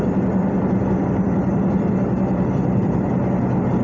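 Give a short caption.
Shigaraki Kohgen Railway SKR401 diesel railcar underway, heard from inside the passenger cabin: the diesel engine running steadily with a low drone, over the rumble of the wheels on the track.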